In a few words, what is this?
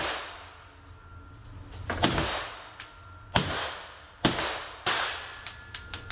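gunshot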